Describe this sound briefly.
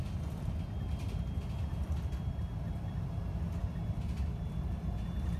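Onboard sound of a MAN 18.220 bus under way: its MAN D0836 6.9-litre inline-six diesel running steadily, with a thin high whine above it and occasional light rattles.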